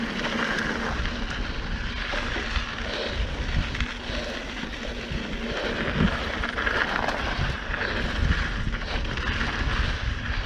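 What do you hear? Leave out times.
Mountain bike riding fast down a dirt singletrack: knobby tyres rolling over dirt and rock with wind on the microphone, and sharp clunks and rattles from the bike over bumps.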